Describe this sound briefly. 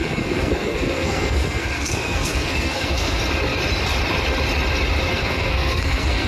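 Open freight wagons of a slow freight train rolling past, a steady rumble of wheels on rail with scattered clicks. The train is gathering speed after starting away from a signal.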